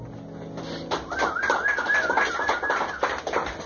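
Audience applause starting about a second in, with someone whistling a single warbling note over it for about two seconds.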